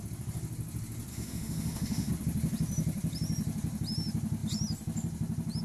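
Bird nestling giving short high cheeps, each a quick upward flick, about two a second from about two seconds in, over a steady low rumble.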